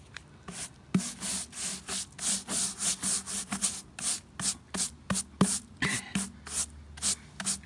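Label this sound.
scrub brush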